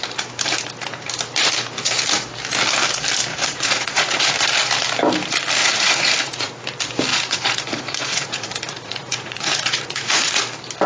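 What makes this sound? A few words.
plastic bag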